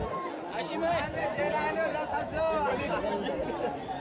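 Several football spectators talking and calling out at once close by, overlapping voices over a wider crowd chatter.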